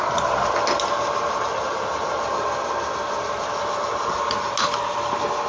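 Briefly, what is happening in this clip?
A machine spindle drives a helicoil tapping drill into an aluminium motorcycle crankcase casting, running with a steady hum.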